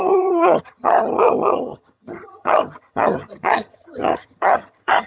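Husky talking back: a drawn-out pitched howling call, then a run of short barks and yips, about two a second.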